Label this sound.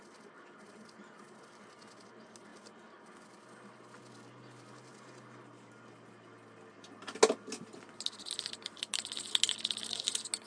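spoon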